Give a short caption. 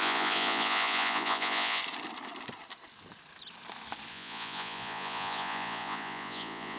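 Peg Perego battery-powered ride-on toy jeep driving, its electric motors and plastic gearboxes whining steadily with the hard plastic wheels rolling over the road.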